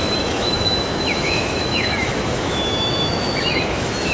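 Outdoor mountain ambience: a steady hiss with a thin high tone, and birds giving short falling chirps about five times.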